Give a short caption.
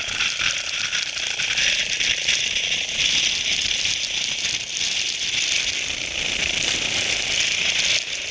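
Rescue helicopter's rotor and turbine running close by as it approaches and hovers.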